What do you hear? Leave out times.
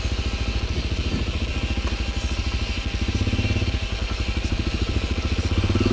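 Suzuki DR-Z400's single-cylinder four-stroke engine running while riding in traffic.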